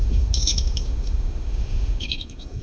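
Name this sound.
badger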